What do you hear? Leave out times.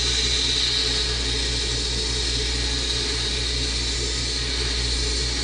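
Abrasive blasting in a blast cabinet: the blast gun's jet of air and grit hisses steadily against the nutcracker's steel parts, swelling and easing as the gun moves, over a steady low hum.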